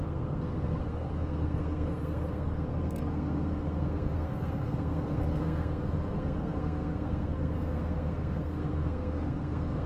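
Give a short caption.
Steady engine and road noise inside a moving pickup truck's cab: a continuous low drone with tyre rumble.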